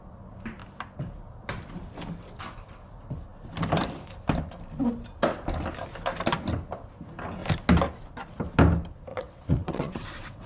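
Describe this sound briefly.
A 1995 Toyota Avalon's rear seat being worked loose and lifted out of the car.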